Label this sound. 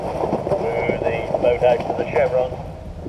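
wind noise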